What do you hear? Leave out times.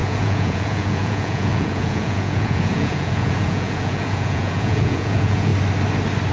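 Car's engine and tyre noise heard from inside the cabin while driving at a steady speed: a continuous low drone with road rumble.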